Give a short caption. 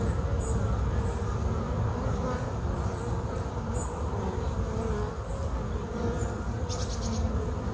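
Honeybees flying in and out at a wooden hive entrance: a faint, steady buzzing hum that wavers in pitch as bees pass. A few short high chirps sound over it.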